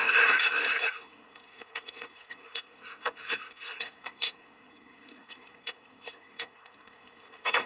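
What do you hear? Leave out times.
Metal parts clinking and knocking as they are handled and set down on a stone floor.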